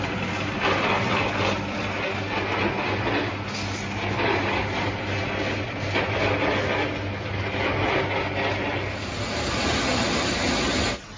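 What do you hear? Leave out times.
HPSM 6 ft centre lathe running under power: a steady electric-motor hum under loud clattering noise from the V-belt, cone pulleys and headstock gears.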